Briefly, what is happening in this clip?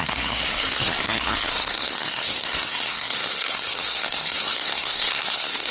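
Robotic MIG welding arc crackling and sizzling steadily as the torch lays a bead along steel.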